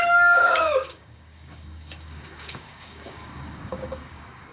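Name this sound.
rooster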